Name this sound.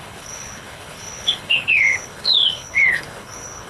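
songbird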